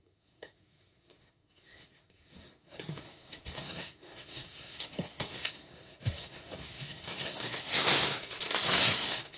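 Brown packing paper and a cardboard box rustling and crinkling as paper plates are pulled out. It is nearly quiet at first and builds from about three seconds in to its loudest near the end, with many small crackles.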